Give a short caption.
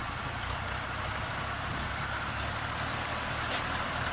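Diesel engines of two tracked rice combine harvesters running steadily as the machines crawl along loaded with sacks of paddy: a low, even engine drone under a broad mechanical noise.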